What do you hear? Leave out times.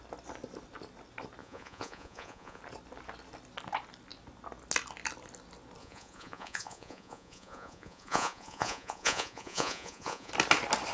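Close-miked eating.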